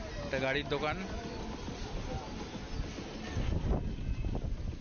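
Wind buffeting a phone microphone, a heavy low rumble that swells about three and a half seconds in, under the chatter of people around. A voice speaks briefly about half a second in.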